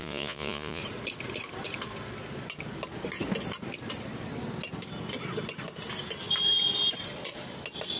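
Metal spoon stirring and scraping bhelpuri mix around a steel bowl, a fast, irregular run of small clinks and scrapes, over a steady low background rumble.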